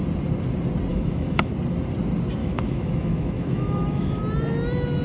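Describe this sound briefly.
Airbus A321 cabin noise during the rollout after landing: a steady rumble and hum from the engines and the landing gear rolling on the concrete, with a few sharp clicks.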